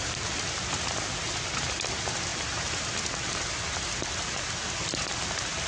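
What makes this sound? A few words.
background hiss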